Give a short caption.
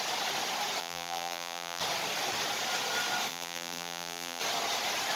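Steady noisy ambience of a covered basketball court during play.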